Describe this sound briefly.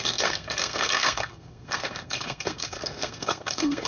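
Foil wrapper of a Bowman Chrome trading-card pack being torn open and crinkled by hand.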